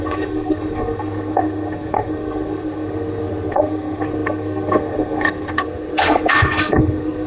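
Cardboard box and paper packing being handled during unpacking: scattered light taps and clicks, then a short burst of crinkling and rustling about six seconds in as the plastic fan comes out. A steady low hum sits underneath.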